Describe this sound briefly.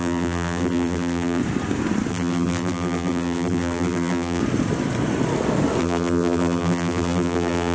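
Outdoor street noise with a steady low rumble of road traffic.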